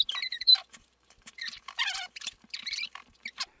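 Fast-forwarded audio: high, chipmunk-like squeaks of sped-up voices, then many quick scratchy strokes and ticks of a Sharpie marker drawing short tread marks on paper.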